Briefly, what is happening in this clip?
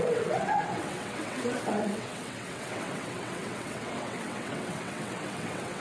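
Steady rush of water from a wall waterfall pouring into an indoor pool, with children's voices coming and going over it.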